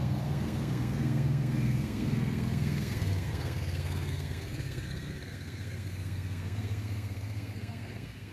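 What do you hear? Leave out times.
Mahindra Bolero's diesel engine idling with a steady low drone.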